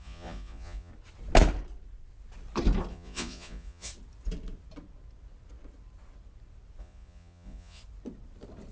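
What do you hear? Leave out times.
Car door being handled.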